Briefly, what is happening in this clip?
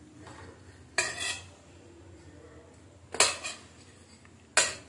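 A steel plate clinking and knocking as a cooked paratha is handled on it.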